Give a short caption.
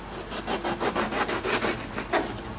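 Kitchen knife slicing an eggplant into rounds on a plastic cutting board: a steady run of short sawing strokes through the flesh and skin, with light taps as the blade meets the board.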